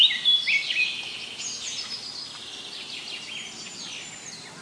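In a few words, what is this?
bird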